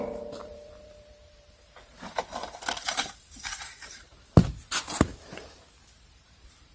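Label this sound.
oven door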